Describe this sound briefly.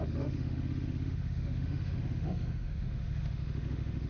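2019 Triumph Scrambler's parallel-twin engine running while riding a rough dirt track, its pitch rising and falling as the throttle opens and closes.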